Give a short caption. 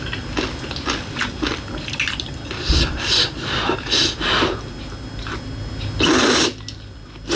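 Someone eating tomato ramen: chewing and small clicking mouth and utensil noises.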